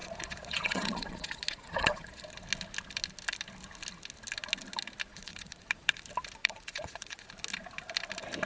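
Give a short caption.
Underwater ambience picked up by a submerged camera: water moving and gurgling, dense with sharp crackling clicks.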